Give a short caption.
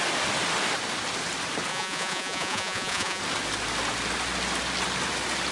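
Heavy rain pouring onto a street, a dense steady hiss.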